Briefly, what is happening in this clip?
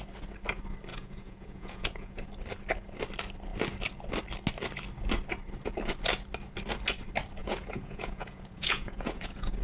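A person chewing and biting food, with wet mouth smacks and crunching. A few sharper clicks come from a metal fork in a plastic food container.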